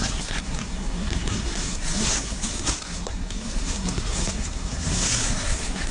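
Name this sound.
plastic bag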